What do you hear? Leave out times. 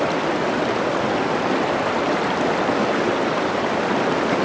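Shallow river running over boulders and stones.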